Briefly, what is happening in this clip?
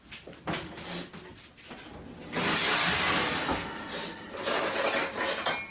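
Kitchen clatter of dishes and utensils being handled at the counter.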